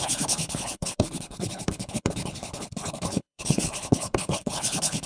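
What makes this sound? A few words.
writing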